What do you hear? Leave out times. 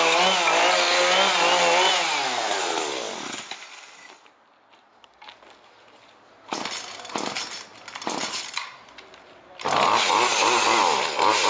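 Shindaiwa two-stroke chainsaw running at high revs while cutting through a log, its pitch rising and falling as the chain works through the wood.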